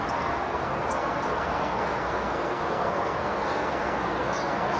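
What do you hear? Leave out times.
A steady, even rushing background noise.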